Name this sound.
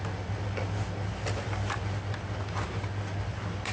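laptop casing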